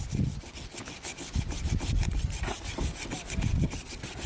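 Knife scraping the scales off a large whole fish on a cutting board, in quick repeated rasping strokes with low knocks under them.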